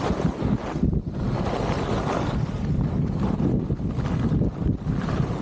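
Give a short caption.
Wind rushing over the microphone of a skier's camera at speed, mixed with skis scraping over groomed snow.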